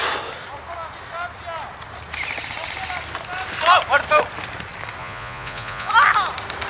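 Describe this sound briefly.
Voices calling out at a distance, with rustling and small clicks from someone moving through dry brush.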